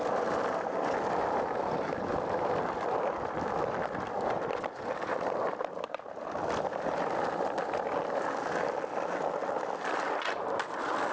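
Skateboard wheels rolling over rough asphalt: a continuous gritty rumble, broken by a few sharp clacks from the board.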